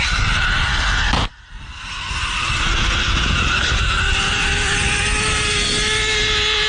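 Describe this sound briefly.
Zip-line trolley pulleys running along a twisted steel cable: a steady whine with several tones over a rush of wind.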